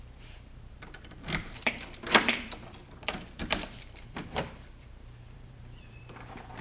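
Keys jangling and clicking in a door lock as the door is unlocked, a series of sharp metallic clicks loudest between about one and a half and four and a half seconds in. Near the end, a Siamese kitten gives faint, high meows.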